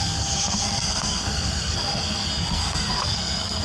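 Outdoor ambience with a steady high insect drone, a low rumble underneath, and a few faint sharp ticks.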